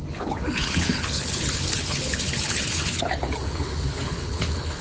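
Steady rushing of water through steam-boiler piping and valves, over a low hum, with one sharp click near the end.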